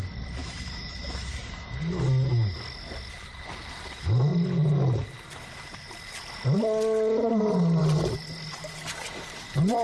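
Male lion roaring: four calls in a row, each rising then falling in pitch, growing longer and louder with each one. This is a long-distance contact roar, calling for a lost companion.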